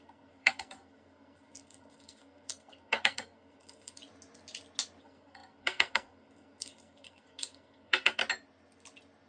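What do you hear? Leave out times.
Raw eggs being cracked one after another against a ceramic mixing bowl.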